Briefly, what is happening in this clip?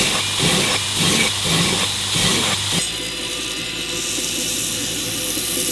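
Belt grinder running while a cast aluminium knife blade is pressed against the abrasive belt. The sound comes in several short passes that change suddenly.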